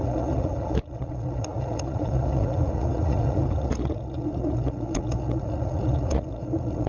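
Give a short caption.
Road and wind rumble picked up by a camera mounted on a recumbent trike rolling along an asphalt trail: a steady low rumble, with a few sharp ticks scattered through.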